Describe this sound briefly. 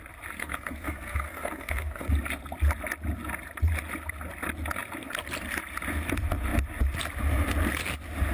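Breaking surf and whitewater rushing and splashing right around the microphone as a surfer rides a small wave, with heavy water and wind buffeting on the microphone.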